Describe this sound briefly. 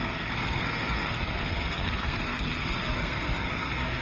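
Jet boat running fast on a river: a steady rush of engine, churning water and wind over the low, side-mounted camera.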